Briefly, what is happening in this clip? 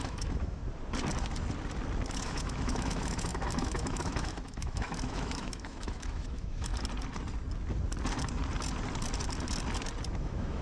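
Downhill mountain bike descending a rocky, leaf-covered dirt trail at speed: a constant rush of wind on the microphone, with the tyres rolling over dirt and stones and the bike's chain and frame rattling over bumps in many quick knocks.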